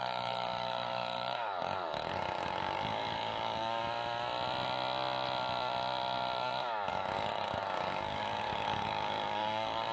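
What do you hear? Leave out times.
Stihl MS 250 two-stroke chainsaw running at high revs under load while ripping a log lengthwise along the grain. The engine runs steadily.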